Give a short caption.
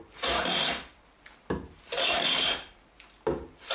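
Metal hand bench plane cutting shavings from a rough-sawn board.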